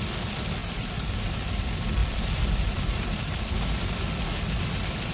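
Heavy rain on a car's roof and windshield, heard from inside the car, with the low rumble of the engine and tyres on the wet road underneath. The noise holds steady throughout.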